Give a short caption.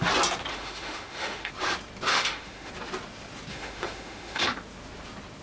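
A hand working over a wooden tabletop: several short brushing, scraping strokes.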